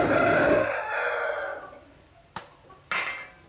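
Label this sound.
blowtorch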